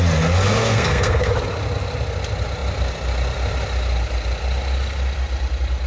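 Jeep Wrangler's engine revving as it climbs a sandy rut off-road, loudest about half a second in, then running on at low revs in a steady, pulsing rumble.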